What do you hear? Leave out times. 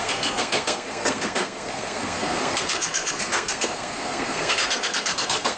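Small air-powered grinder with an abrasive disc running against steel, grinding through the spot welds that hold a door skin. It is broken by several runs of quick, sharp hammer blows on the sheet metal.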